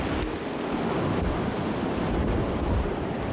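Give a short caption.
Whitewater rushing over a shallow boulder rapid right around the kayak, a steady loud wash of water, with wind buffeting the microphone in low, uneven thumps.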